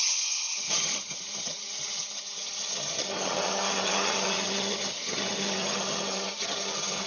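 The rust-removal head of an xTool MetalFab 1200 W laser cleaner, at full power, ablating paint off a car wing in a steady high hiss that starts straight after the countdown. A low steady hum joins about three seconds in. The pass strips the paint and primer down to bare metal.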